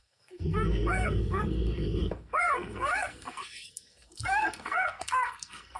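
Newborn puppies squeaking and whimpering while nursing: about seven short, high cries that each rise and fall in pitch, in three small groups. A low rumbling noise runs under the first couple of seconds.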